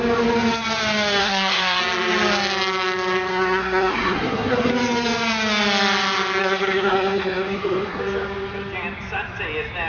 Castle Donington, UK - British Motorcycle Grand Prix 2002 ... 125 ...
125cc motorcycle race ... part two ... Starkeys ... Donington Park ... the race and associated noise ... Sony ECM 959 one point stereo mic to Sony Minidisk ...